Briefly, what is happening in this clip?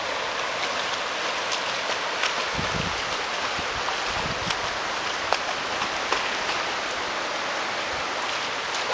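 Steady rushing hiss of a flooded river at high water, flowing fast past the yard.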